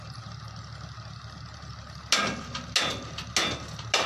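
Hino dump truck's diesel engine idling steadily, with four sharp metallic knocks in the second half from the rear tailgate latch being worked open.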